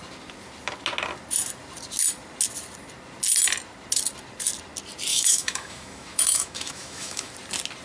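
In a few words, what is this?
metal parts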